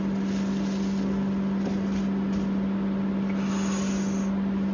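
Plastic packaging crinkling as a new work light is pulled from its sleeve, stopping about two and a half seconds in, over a steady low hum. A short high hiss comes about four seconds in.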